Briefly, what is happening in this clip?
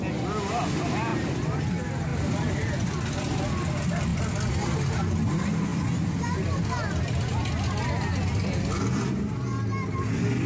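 Hot rod engines running at low speed as the cars roll past, a steady low rumble.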